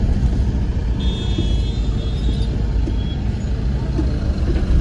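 Steady low rumble of a car's engine and road noise heard from inside the cabin while driving. A faint high-pitched whine comes in about a second in and lasts about a second and a half.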